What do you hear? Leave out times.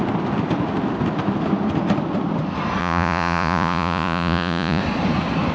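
O-scale model freight cars rolling over three-rail track, a steady rumble of wheels on rail.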